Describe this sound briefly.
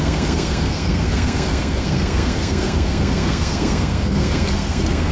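A steady low hum with a rumble underneath, unchanging throughout.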